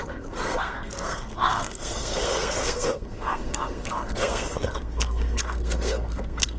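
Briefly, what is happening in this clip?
Close-miked eating of crisp fried rolls: many sharp crunching bites and chewing.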